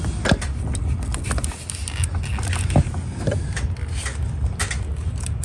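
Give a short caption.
Scattered light metallic clicks and taps.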